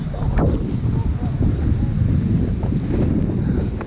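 Wind buffeting the camera microphone: a loud, gusty low rumble, with a couple of sharp knocks in the first second.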